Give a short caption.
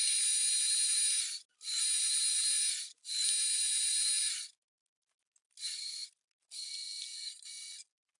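Milling machine spindle running with a high-pitched whine while a drill bit cuts holes in an aluminium plate. The sound comes in about eight short stretches that start and stop abruptly, with silence between them.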